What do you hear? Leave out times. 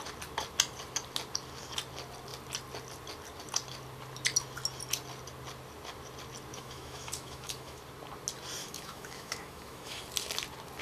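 Close-miked chewing and crunching of a leafy wrap of fresh lettuce and greens, with many irregular crisp clicks and bites, over a steady low hum.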